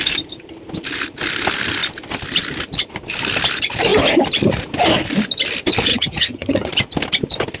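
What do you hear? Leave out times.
Carrot being rubbed on a small hand grater, with short, irregular scraping strokes.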